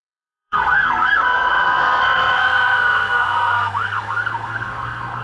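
Police van siren sounding as the van passes, starting suddenly about half a second in. It gives a couple of rising-and-falling wails, holds a steady tone for a few seconds, then switches to a fast yelp of about two sweeps a second.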